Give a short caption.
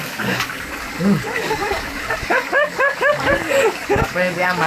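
Water running and splashing from an outdoor tap, with a person's voice over it.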